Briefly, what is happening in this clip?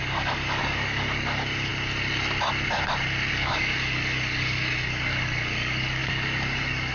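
ATV engine running steadily at cruising speed on a rough gravel trail, with scattered knocks and rattles from bumps.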